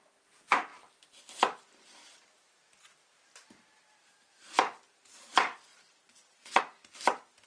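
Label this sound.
knife chopping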